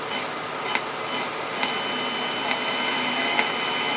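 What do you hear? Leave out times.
Murphy TA154 five-valve AM/shortwave radio being tuned between stations: steady static hiss from the loudspeaker.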